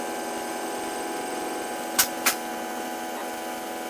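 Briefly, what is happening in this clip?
Electric-hydraulic pump of a scissor car lift running with a steady hum as it raises a van.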